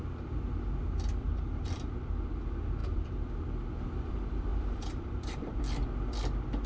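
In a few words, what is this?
ratchet wrench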